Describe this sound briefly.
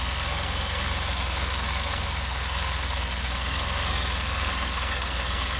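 DeLorean DMC-12's PRV V6 engine idling steadily, heard close up in the engine bay. It is running on a newly fitted Bosch ignition coil and sounds a little different to the owner, as if it is running a little better.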